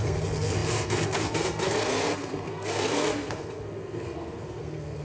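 Demolition derby car engines idling, with a few sharp knocks about a second in and then one engine revved up twice, rising in pitch, before settling back to idle.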